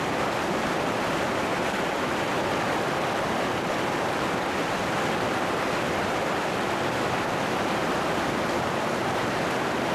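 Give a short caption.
River rapids rushing over boulders: a steady, unbroken rush of white water.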